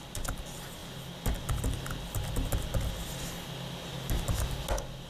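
Computer keyboard typing: scattered faint key clicks, with one sharper, louder click about four and a half seconds in.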